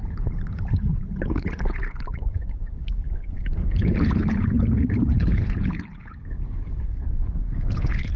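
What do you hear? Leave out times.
Scuba diver breathing through a regulator underwater.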